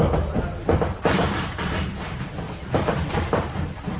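Boxing gloves striking during sparring: several irregular sharp thuds of punches landing on gloves and headgear, mixed with footwork on the ring canvas, over background gym voices.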